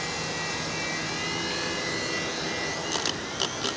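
Topp Toys Gyro 1215 coaxial toy RC helicopter hovering: its small electric motors and spinning rotors give a steady high whine. Several sharp ticks come about three seconds in.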